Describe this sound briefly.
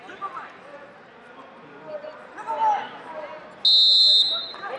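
Wrestling end-of-period signal.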